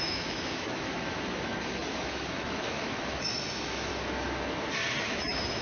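A beer bottling and labelling line running, with steady mechanical conveyor and machine noise and a couple of short hisses about halfway through and near the end.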